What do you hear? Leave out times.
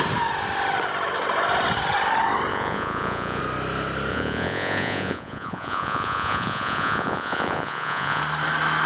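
Honda CBF150/CB150 Invicta single-cylinder engine, bored out to 180 cc with a big-bore cylinder kit, accelerating hard on a top-speed run. The engine pitch climbs and drops at several gear changes.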